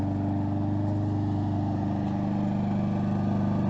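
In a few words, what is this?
lawn mower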